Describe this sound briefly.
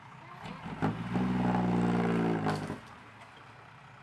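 Six-wheel dump truck's diesel engine revving in about five separate bursts, each rising and falling in pitch, with the engine running at a lower steady level between them.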